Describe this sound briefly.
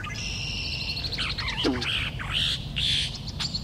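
Pond-side reed bed ambience.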